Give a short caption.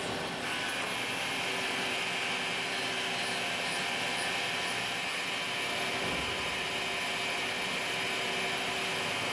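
Miyano ANX-42SYY CNC multi-axis lathe machining a metal part: a steady mechanical hiss and whine of spindles, cutting tools and coolant spray.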